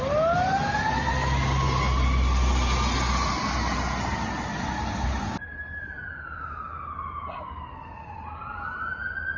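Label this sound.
siren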